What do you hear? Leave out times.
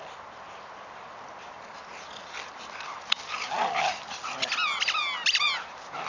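Belgian Shepherd (Tervuren) dogs barking and yelping in play, in two loud bursts of rapid high-pitched yips.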